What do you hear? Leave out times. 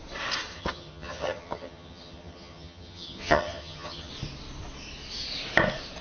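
Chef's knife chopping vegetables on a thick wooden cutting board.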